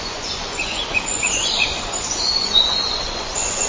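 Birds chirping over a steady hiss of outdoor background, a nature-sound bed. Near the end, high wind chimes begin ringing.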